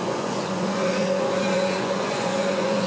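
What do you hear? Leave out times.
Melbourne Metro electric suburban train standing at a station platform: a steady low electrical hum with a slightly pulsing tone, over general station noise.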